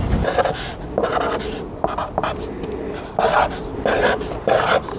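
Permanent marker writing on a cardboard box: a faint series of short strokes with a few sharp ticks.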